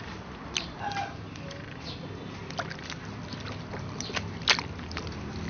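Raw pork pieces and intestines going into a wide metal wok of water, with soft splashing and sloshing and a few sharp clicks and knocks, the loudest about four and a half seconds in, over a steady low rumble.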